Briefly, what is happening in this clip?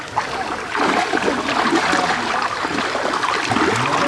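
Water sloshing and splashing as people wade through shallow floodwater and drag a fine-mesh fishing net through it, in a rough, irregular stream of small splashes.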